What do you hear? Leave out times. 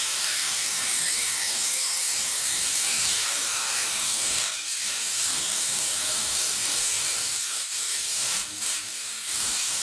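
Angle grinder sanding rust off an old steel stovepipe, running steadily.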